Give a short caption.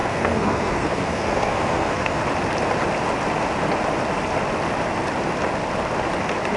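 Heavy rain falling steadily: an even hiss with a few faint ticks of drops.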